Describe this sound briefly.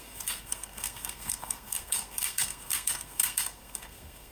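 A run of small, sharp clicks and taps from hands handling the opened Sochor DRX 85 rackmount delay, its knobs and metal chassis.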